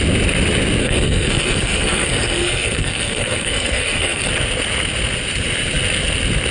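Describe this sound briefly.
Downhill mountain bike riding over loose, rocky dirt trail: a continuous rumble of tyres crunching on gravel and the bike rattling over rocks, with wind buffeting the helmet-mounted microphone.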